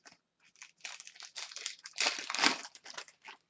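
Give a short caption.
The wrapper of an Upper Deck Synergy hockey card pack crinkling and tearing as it is ripped open by hand.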